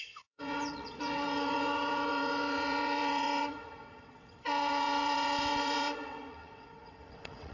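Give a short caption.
A quick run of chirpy blips.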